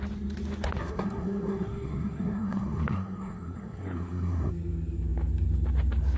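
Low steady mechanical hum over a rumble that grows louder after about five seconds, with a few sharp clicks.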